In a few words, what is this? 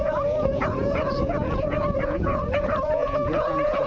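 beagle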